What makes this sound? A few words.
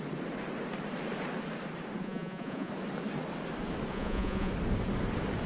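breaking wave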